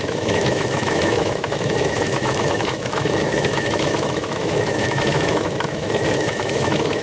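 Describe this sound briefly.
Stone hand mill grinding dried corn kernels.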